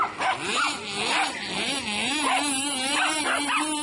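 Radio-controlled car's motor whining, its pitch rising and falling quickly as it is driven about, with dogs yipping as they chase it.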